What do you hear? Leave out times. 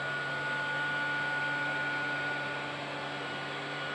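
Electrolux Trilobite 2.0 robot vacuum cleaner running, its suction motor giving a steady whine over a rush of air as it cleans a concrete floor.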